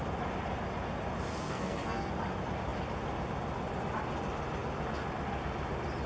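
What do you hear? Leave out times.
Steady low rumble and hum of a container ship's engines as its stern passes close by.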